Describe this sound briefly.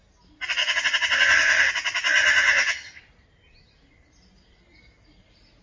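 Crows cawing in alarm at a cat, mobbing it. The harsh caws come in groups of three or four with long gaps between, one of them drawn out, and small birds chirp faintly in the pauses.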